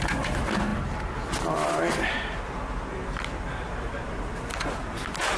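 A brief, indistinct voice about one and a half seconds in, among scattered light knocks and clicks.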